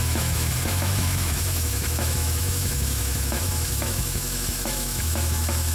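Electric arc welding: the arc crackling and sizzling irregularly over a steady low hum.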